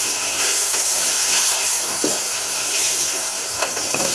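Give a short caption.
Meat and spice masala sizzling in hot oil in an aluminium pressure cooker, with a wooden spoon stirring and now and then knocking and scraping against the pot.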